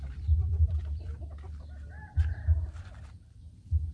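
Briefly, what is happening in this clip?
Chickens clucking in short calls, over repeated low rumbling thumps on the microphone.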